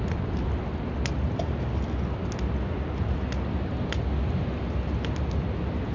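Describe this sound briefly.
Small shells, cooked winkles and limpets, clinking and rattling against a stainless steel cup and a rock in scattered bursts, over a steady outdoor rumble.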